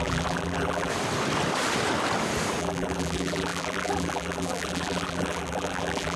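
Wind buffeting the microphone over shallow open water, with a few sloshing splashes from legs wading through the water.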